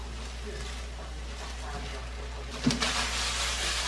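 Chicken strips frying in oil in a wok, a steady sizzle that grows louder about three seconds in, with a brief knock at that point as the pan is handled.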